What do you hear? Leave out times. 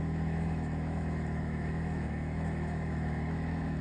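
Snowmobile engine running at a steady cruising speed, a constant drone that holds its pitch.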